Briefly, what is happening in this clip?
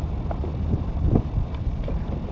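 Wind rumbling steadily on the microphone, with water sloshing against a kayak's hull and a few faint clicks.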